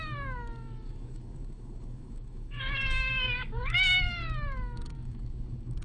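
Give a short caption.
Hungry cat meowing loudly and repeatedly: long cries that fall in pitch, mostly in pairs.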